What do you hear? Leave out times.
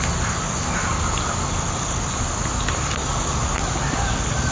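Steady high-pitched drone of insects, with a low rumble underneath and a few short sharp clicks scattered through it.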